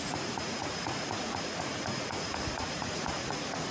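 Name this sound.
mortar and pestle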